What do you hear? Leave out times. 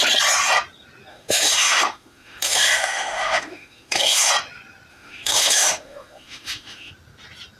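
Cooked rice being scraped out of a frying pan onto a steel plate.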